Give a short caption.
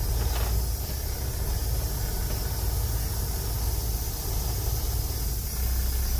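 The Mercedes 12.8-litre inline-six diesel of a Sterling L9500 dump truck running, heard from inside the cab as a steady low rumble.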